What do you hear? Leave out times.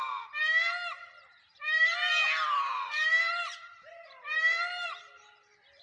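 Indian peafowl (peacocks) calling: loud wailing cries repeated in quick succession.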